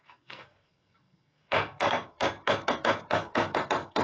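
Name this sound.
toy ladle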